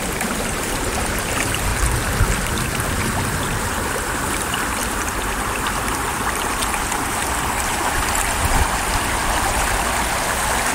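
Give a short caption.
Shallow creek flowing over a pebbly bed, a steady babble of running water.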